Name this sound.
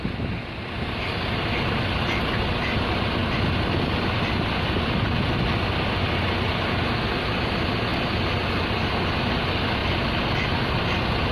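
vehicle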